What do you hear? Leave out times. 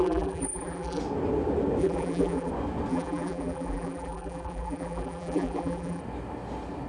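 Running sound of a JR 209 series 3100 electric train heard from inside the car: GTO-VVVF inverter and MT73 traction motor tones over steady wheel and rail noise.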